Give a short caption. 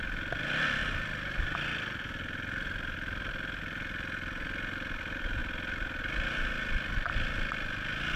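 Yamaha dirt bike engine running while riding a rough trail, its pitch and loudness rising and falling with the throttle. Sharp knocks and clatter come from the bike hitting bumps and rocks.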